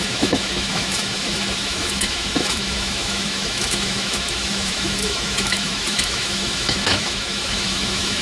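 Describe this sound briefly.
Ground beef and onion sizzling quietly in a frying pan, with occasional sharp clicks of a wooden spoon and handling. After a short break, a louder steady rush of water pours into a stainless steel sink as a pot of macaroni is drained through its strainer lid, with a few knocks of the pot.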